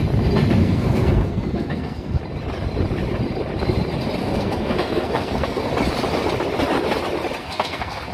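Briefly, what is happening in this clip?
Passenger train coach running along the track, heard from an open window.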